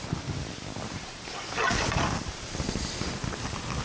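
Footsteps on a hardwood floor as two people walk apart, with a short throaty vocal sound about two seconds in.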